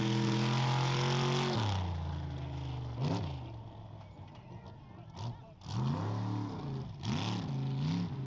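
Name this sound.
truck engine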